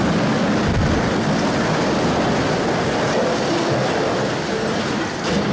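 Reinforced concrete silo crashing to the ground after explosive felling: a continuous loud rumble of breaking concrete and falling debris that begins to ease off near the end.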